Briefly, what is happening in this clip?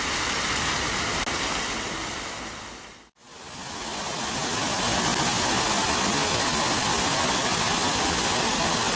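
Fountain water jets splashing steadily into the basin as a continuous rushing hiss.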